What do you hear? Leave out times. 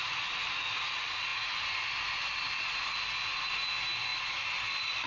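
Whole prawns frying in hot oil in a kadai: a steady sizzle with fine crackle.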